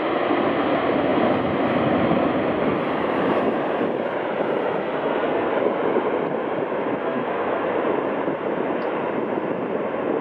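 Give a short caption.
Jet roar of a Boeing E-3A AWACS's four TF33 turbofan engines at takeoff power, a steady rushing noise that slowly fades as the aircraft climbs away.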